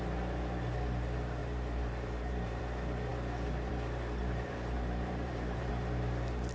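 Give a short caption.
Top-loading washing machine with a central agitator running, its motor giving a steady, even hum.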